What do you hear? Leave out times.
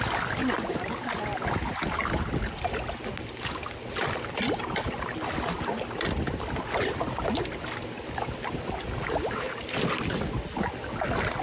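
Muddy floodwater sloshing and splashing as a wader boot and a long-handled fork churn it to free debris from a clogged culvert inlet, with many sharp splashes throughout. Raindrops land on the water.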